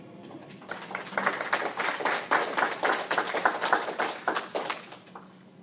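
A small congregation applauding: a few people's scattered handclaps that start about half a second in, run for about four seconds and die away.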